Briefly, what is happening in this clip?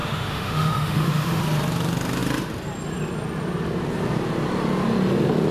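Busy city street at night: steady traffic noise with motorbikes and cars going by, under the chatter of people nearby.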